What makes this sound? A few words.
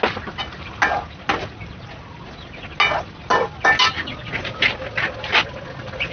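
cookware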